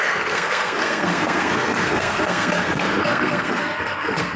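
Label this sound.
firewood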